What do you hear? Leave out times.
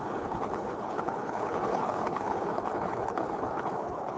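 Skateboard wheels rolling over rough concrete, a continuous rumbling roll.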